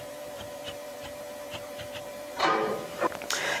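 A steady low electrical hum with a few faint ticks. About two and a half seconds in comes a short, louder burst of noise, and a brief hiss follows just before speech resumes.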